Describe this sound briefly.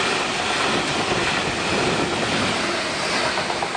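Class 66 diesel locomotive hauling a freight train past at close range: the EMD two-stroke engine running, and the wagon wheels clattering over the rail joints. The sound is steady and loud.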